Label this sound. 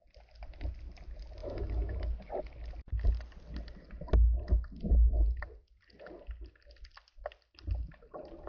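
water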